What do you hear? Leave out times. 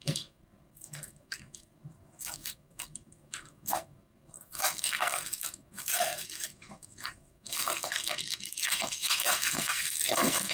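Plastic shrink wrap being peeled and torn off a boxed Blu-ray set, crinkling and crackling. A few light taps and clicks come first.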